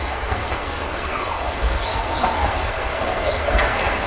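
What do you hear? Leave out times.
A train approaching in the distance: a faint, steady low rumble with a few soft clicks, under a few high chirps and a steady high hiss.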